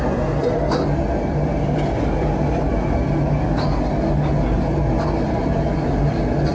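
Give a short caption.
Steady low hum and rushing noise of a running machine, with a few faint clinks of porcelain bowls being set down on a counter.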